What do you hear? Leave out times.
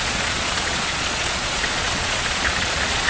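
Steady rain falling on leafy trees, an even patter with no letup.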